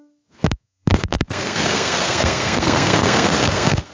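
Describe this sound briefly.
Microphone handling noise as a handheld mic is passed from hand to hand. It starts with a few sharp knocks.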